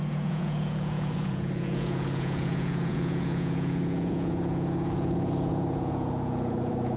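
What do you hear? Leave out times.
Jet ski engines running over choppy water.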